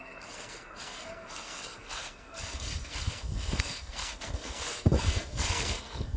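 Footsteps on a hiking trail, about two a second. From about two and a half seconds in they are joined by louder scraping and rubbing noise with low rumbling.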